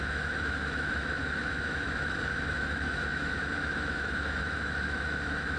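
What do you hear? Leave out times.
Rotax 912 flat-four engine and propeller of a microlight trike running steadily in cruise flight. It is an even, unbroken drone with a strong high hum and a low rumble underneath, with no change in power.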